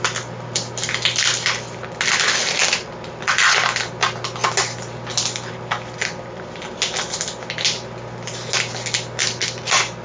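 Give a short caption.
Foil wrapper of a 2018 Bowman baseball card pack crinkling and tearing as it is opened by hand, in many short, irregular crackles, while the cards are slid out.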